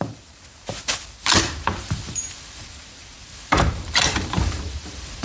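Wooden interior door being handled: a series of separate knocks, thuds and latch clicks, the loudest about a second in and a cluster of thuds about three and a half seconds in.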